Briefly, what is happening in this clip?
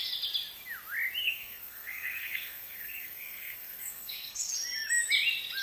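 Several birds chirping and singing at once: many short, high calls overlapping one another, with brief lulls.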